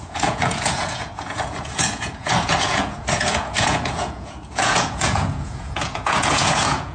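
Rapid metallic clicking and rattling in about five short bursts, from hand-tool work on a steel garage door's bottom bracket.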